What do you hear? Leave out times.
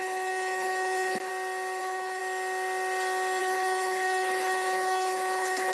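Steady hum of a running machine in a woodworking shop, holding several fixed pitches.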